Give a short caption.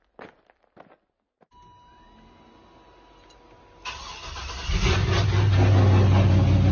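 A few short clicks.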